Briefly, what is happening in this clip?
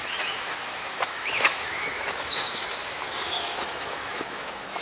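Woodland birdsong: several birds singing and calling at once in short overlapping chirps and trills, with a few soft clicks.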